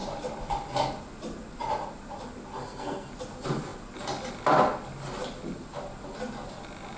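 Plastic connectors and cables being handled inside a metal PC chassis as a Molex power plug is pushed onto an IDE flash module. Small clicks and rattles, with one sharp knock nearly five seconds in.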